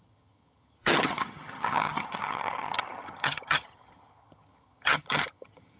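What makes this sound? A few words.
rifle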